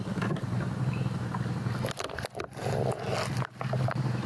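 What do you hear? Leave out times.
A small boat engine running steadily at a low, even pitch.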